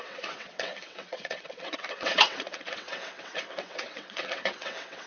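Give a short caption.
Draw balls being stirred by hand in a glass bowl: a continuous clatter of small clicks as the balls knock against each other and the glass.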